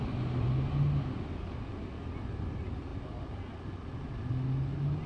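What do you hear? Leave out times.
Cars passing on the street alongside, with engine hum coming and going.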